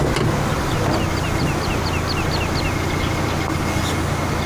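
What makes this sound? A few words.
car door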